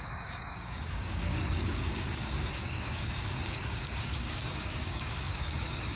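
Chicken pieces sizzling on the hot grate of a BBQ Dragon Zephyr charcoal grill, a steady hiss like light rain, with a low rumble underneath.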